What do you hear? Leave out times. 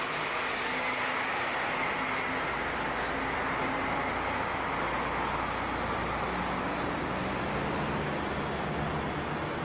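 Steady motor-vehicle sound: engine hum and road noise from moving traffic.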